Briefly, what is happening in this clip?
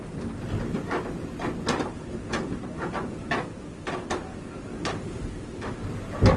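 Window shutters banging and rattling in irregular knocks, blown by blizzard wind, heard from inside a house over a low, steady rush of wind.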